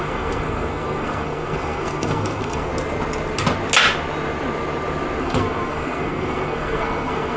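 Small clicks and handling noises from hands working a wooden switchboard's switch terminals, with one brief scrape about three and a half seconds in. A steady hum runs underneath.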